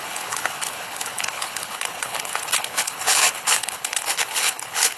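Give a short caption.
Wood fire crackling.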